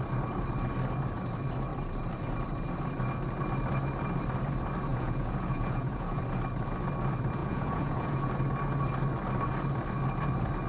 Amners Farm, Burghfield, UK - Travelling in a 1930s steam engine
This is the sound of traveling on a vintage steam engine from the 1930s, made in Basingstoke. This amazing engine is powered entirely by steam, and what you can hear are the cogs and pistons turning, and the hiss of the steam and the fire. The steam whistle sounds when pressure created by steam forces air up through it.